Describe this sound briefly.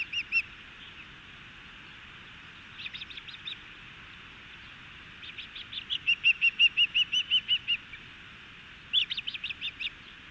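Osprey calling from the nest in bouts of short, high, whistled chirps repeated in quick series.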